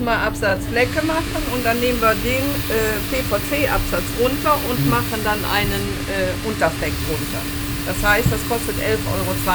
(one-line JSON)
{"title": "refrath, siebenmorgen, schuster", "description": "beim schuster, morgens - kundengespräch und arbeitsgeräusche von maschinen\nsoundmap nrw:\nsocial ambiences/ listen to the people - in & outdoor nearfield recording", "latitude": "50.96", "longitude": "7.11", "altitude": "76", "timezone": "GMT+1"}